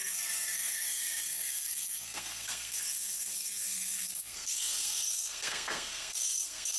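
Angle grinder grinding the plasma-cut edge of a steel strip to straighten it, its whine wavering as the disc bites. The grinding breaks off briefly a few times as the disc is lifted and put back on the edge.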